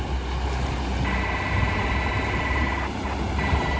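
A Toyota Land Cruiser 80 wading through a fast river ford: its engine running under load with the river water surging and splashing around the truck. A steady high-pitched tone comes in about a second in and runs for about two seconds, returning briefly near the end.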